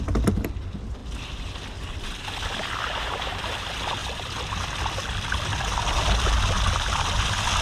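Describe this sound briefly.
Vehicle driving along a muddy dirt track, with steady rumble and wind noise on the microphone.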